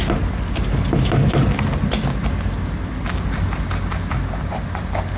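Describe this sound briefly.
Pet rabbits munching crisp cabbage leaves: soft crunching and leaf rustling.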